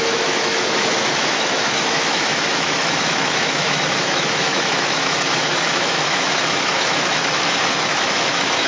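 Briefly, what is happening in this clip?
Safetran mechanical railroad crossing bells ringing steadily.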